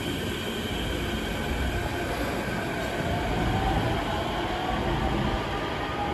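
A Busan–Gimhae light-rail train running with a steady rumble, its electric motor whine rising in pitch from about two and a half seconds in as it gathers speed.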